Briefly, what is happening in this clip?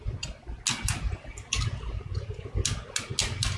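Irregular small clicks and taps of fingers handling a laptop's power button board and plastic button inside the open chassis, working to push a broken-off switch back into place.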